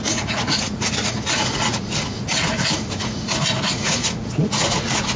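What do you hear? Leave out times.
Aluminium foil crinkling and tearing as a screwdriver tip pokes holes through it against a metal intake manifold flange, in irregular short crackles and ticks.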